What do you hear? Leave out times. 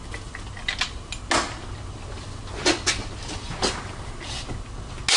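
Lever-action hand punch punching holes through a thin sheet-metal lunch box: a series of sharp metallic clicks and snaps as the jaws close and the punch goes through.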